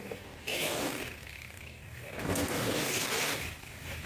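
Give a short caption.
Mountain bikes passing over dirt jumps and berms.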